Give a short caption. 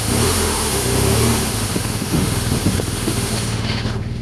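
An adventure-touring motorcycle engine running as the bike rides over a soft, rutted dirt track, its pitch wavering with the throttle and growing fainter.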